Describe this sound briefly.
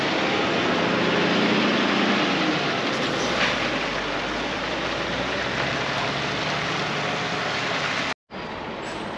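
Heavy articulated lorry with a low-loader trailer carrying an excavator, its diesel engine running as it drives slowly past.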